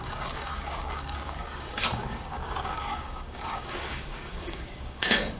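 Metal spoon stirring sugar into hot water in an aluminium pan, a faint scraping against the pan, with a brief louder scrape a little after five seconds.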